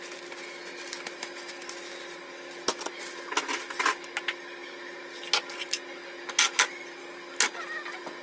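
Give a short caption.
Knocks, taps and clatter of a knife, a metal plate and kitchen scissors being handled on a wooden cutting board while a raw fish is prepared, over a steady mechanical hum.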